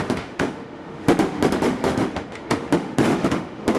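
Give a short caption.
Aerial fireworks going off: a dense, rapid run of bangs and crackling, many bursts overlapping one another.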